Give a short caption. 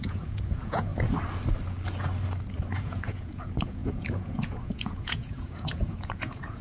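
Shih Tzu gnawing on a bully stick: faint, irregular crunches and clicks of teeth working the chew.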